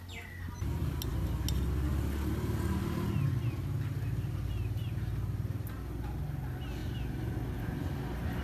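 Small birds chirping in short falling notes over outdoor ambience; about half a second in, a steady low rumble starts, like a motor running, and carries on as the loudest sound.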